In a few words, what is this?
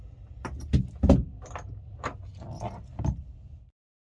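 strap hardware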